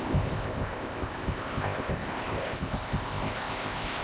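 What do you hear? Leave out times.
Rough surf breaking on a sandy beach, with strong wind buffeting the microphone.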